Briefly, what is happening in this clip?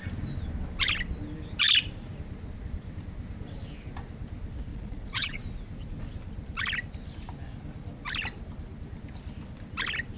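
Caged budgerigars giving short, sharp chirps and squawks.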